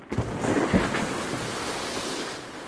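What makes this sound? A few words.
yacht splash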